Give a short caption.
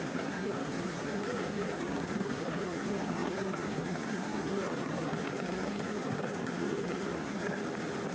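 Cessna 150's four-cylinder Continental O-200 engine and propeller running steadily in level flight, heard inside the small cabin as a loud, constant drone with a few steady hum tones over a rush of noise.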